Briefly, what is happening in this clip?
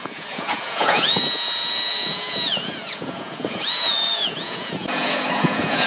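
A handheld electric power tool cuts into hardwood in about seven short bursts. Each time its motor whine rises as it spins up, sags under load while cutting, and winds down when released.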